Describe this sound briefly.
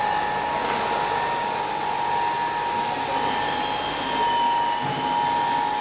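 Twin-screw blown film machine running.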